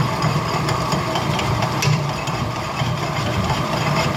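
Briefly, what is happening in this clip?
Connecting-rod honing machine running with a steady hum.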